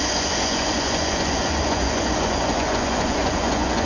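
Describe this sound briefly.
Class 37 diesel locomotive's English Electric V12 engine running loud and steady as it moves off slowly.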